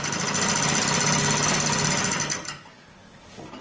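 Hand-cranked demonstration alternator spun fast, its belt-driven rotor and brushes making a rapid, even mechanical clatter that stops abruptly near three seconds in.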